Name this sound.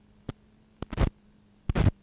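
radio static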